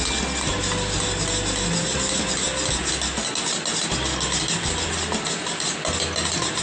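A wire whisk beating flour into a milk mixture in a bowl to make a batter: a steady stirring and scraping, with a few sharper clicks of the whisk near the end.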